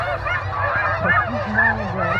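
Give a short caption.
A huge flock of snow geese calling overhead: a dense chorus of many short, overlapping honks with no break.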